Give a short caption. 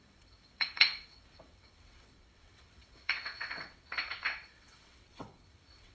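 Fired glazed ceramic pieces and kiln shelves clinking and knocking as they are lifted out of the kiln and set down on a table. Scattered single clinks.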